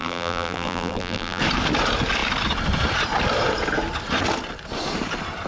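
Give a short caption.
Mountain bike ridden over a dirt forest trail: tyres crunching over dirt and roots while the bike rattles and knocks over bumps.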